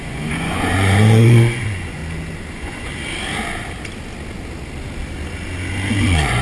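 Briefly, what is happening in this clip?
Cars passing close by on the road.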